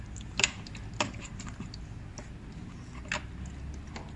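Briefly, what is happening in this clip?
Small plastic toys being handled on a tabletop: scattered light clicks, taps and scrapes.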